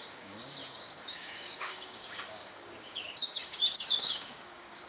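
Small garden songbirds chirping and singing in short high phrases, twice, the louder burst about three seconds in, with a few light splashes of water from a white dove bathing in a bird bath.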